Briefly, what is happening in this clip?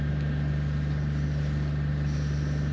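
A generator running steadily, a constant low hum made of several steady tones. Over it come scattered light clicks and taps as buns, patty and plates are handled close to the microphone.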